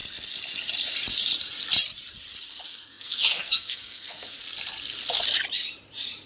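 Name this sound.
knife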